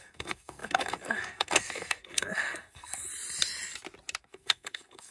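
Hard plastic toys clattering and knocking together as they are handled and shifted about: a quick, irregular run of clicks and taps.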